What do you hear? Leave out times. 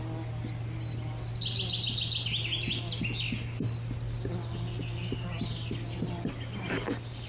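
A bird singing.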